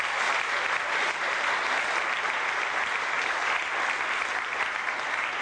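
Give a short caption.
Audience applauding.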